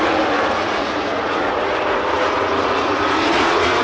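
Several MotoGP racing motorcycles with 1000 cc four-cylinder four-stroke engines pass at speed one after another. Their engine notes overlap, rising and falling as each bike goes by.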